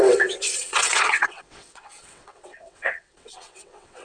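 A voice says "so", a brief noisy sound follows about a second in, then near silence with one faint tick.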